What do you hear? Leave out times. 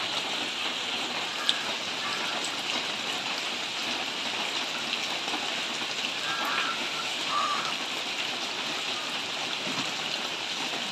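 Steady rain falling on trees and foliage: an even hiss of rainfall with an occasional louder drop hit.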